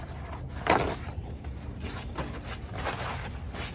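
A paper towel is pulled and torn from the roll with a short rustle about a second in, then rubbed over the kayak's hull with soft scuffing.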